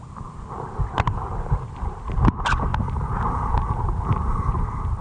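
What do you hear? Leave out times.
Lake water sloshing and churning around a wader's legs as he moves through it, with wind buffeting the microphone.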